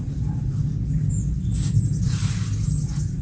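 Soft rustle of yarn being drawn through crocheted fabric by a yarn needle as a stem is sewn on, loudest about two seconds in, over a steady low background hum.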